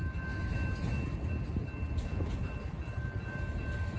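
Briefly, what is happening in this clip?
Freight train cars rolling past close by: a steady low rumble of steel wheels on rail, with knocks and clacks over the rail joints. A faint thin high whine runs through much of it.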